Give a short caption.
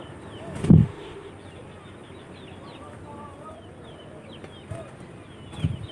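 Caged sooty-headed bulbul fluttering and hopping about its cage: brief wingbeats and a handful of thumps as it lands on the perch and cup.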